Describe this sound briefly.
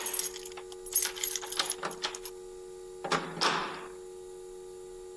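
A steady droning hum with short clinking, rattling bursts over it.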